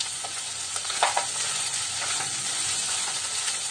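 Sweet corn, carrot and beans frying in oil in a non-stick kadai with a steady sizzle, stirred with a plastic spatula. The spatula scrapes and knocks against the pan a few times, most sharply about a second in.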